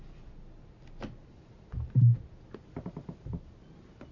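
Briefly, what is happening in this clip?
Typing on a computer keyboard.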